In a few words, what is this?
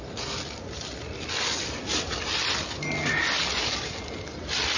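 footsteps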